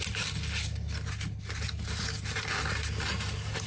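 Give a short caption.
Painted paper strips rustling and scraping as they are woven over and under through the slits of a folded paper loom, with scattered small crinkles and taps from handling the paper. A steady low hum runs underneath.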